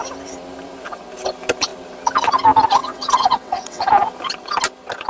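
Irregular clicks, taps and scrapes of a metal screwdriver and hands handling parts inside an opened LED TV.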